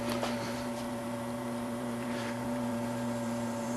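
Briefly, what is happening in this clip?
Espresso machine pump running with a steady hum as a shot is pulled on an E61 group.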